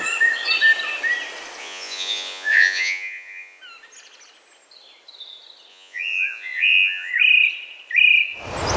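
Small songbirds chirping, faintly, with a run of four or five short repeated notes in the middle. About eight and a half seconds in, a steady rushing hiss comes up under further high chirps.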